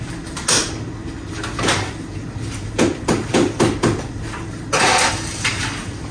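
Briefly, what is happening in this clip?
Medical supplies handled by hand: rustling swishes of wrapping or drape and small knocks.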